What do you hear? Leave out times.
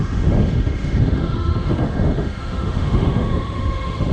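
Raptor 50 Titan radio-controlled helicopter in flight.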